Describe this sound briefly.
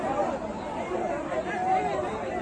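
A large crowd's voices: many people calling out and talking at once in a steady, overlapping din.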